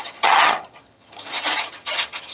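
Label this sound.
tools rummaging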